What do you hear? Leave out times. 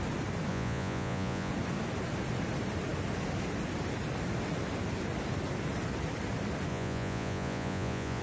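Mountain river rapids: whitewater rushing over and between boulders in a steady, loud, unbroken rush.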